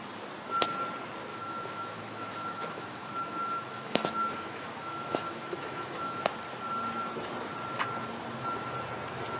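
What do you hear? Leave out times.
Occasional sharp clicks and clinks from footsteps on wooden decking and the metal prong collar and chain leash.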